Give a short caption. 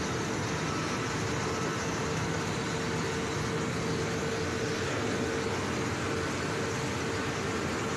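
Steady, loud machinery noise of an aluminium ingot casting conveyor and the plant around it.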